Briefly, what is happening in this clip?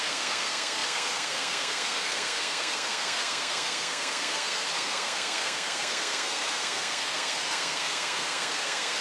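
Steady rushing of water from a gorge stream, an even, unbroken noise.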